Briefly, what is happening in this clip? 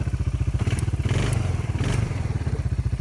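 Side-by-side UTV engine running with a steady low drone as it drives a rough woods trail.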